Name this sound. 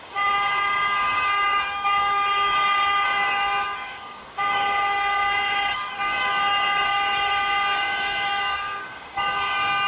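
car horn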